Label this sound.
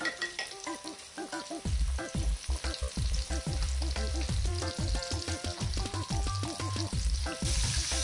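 frying fish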